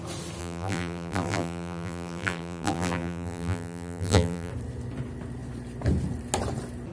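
Black spatula stirring diced raw potatoes, grated carrot and onion in a stainless steel pot, with soft scraping and scattered knocks of the spatula against the pot.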